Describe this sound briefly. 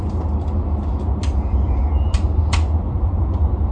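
Steady low rumble of outdoor city background noise, with scattered faint clicks and taps.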